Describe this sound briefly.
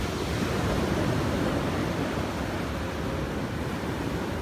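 Sea surf washing onto a sand beach.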